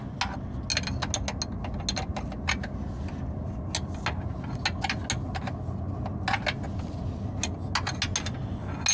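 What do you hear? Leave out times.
A hand wrench working a power-steering line fitting on a rack and pinion, making sharp metal clicks, some single and some in short quick runs, over a steady low hum.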